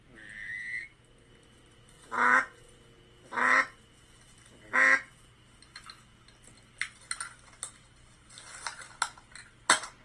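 Three loud duck quacks, evenly spaced about a second and a quarter apart, followed by scattered light clicks.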